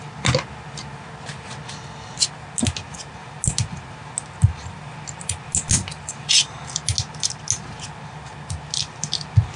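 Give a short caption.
Small LEGO-compatible plastic bricks being handled and pressed together by hand.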